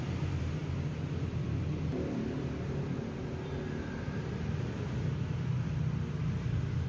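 Silver laptop running with a steady low rumbling hum that does not change.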